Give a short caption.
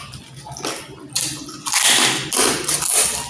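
Close-up eating sounds of cooked freshwater snails in coconut milk.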